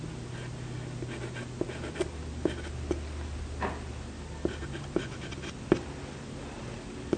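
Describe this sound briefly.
Soft pastel stick stroking and scratching across pastel paper in short strokes, with scattered light ticks over a low steady hum.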